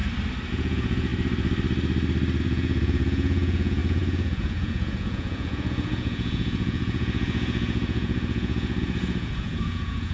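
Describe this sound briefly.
Kawasaki Ninja motorcycle engine running under way in traffic, heard from the rider's position.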